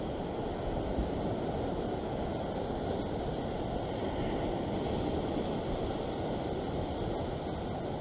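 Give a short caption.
Ocean surf breaking and washing against a rock ledge: a steady rush of water that swells louder now and then, with wind on the microphone.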